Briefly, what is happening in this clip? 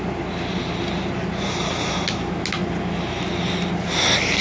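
A DVD disc and its plastic disc tray being handled.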